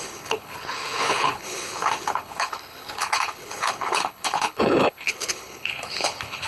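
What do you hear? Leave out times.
Plastic case of a Ryobi drill and driver bit kit being unlatched, opened and handled: irregular sharp plastic clicks and knocks mixed with short scraping rustles.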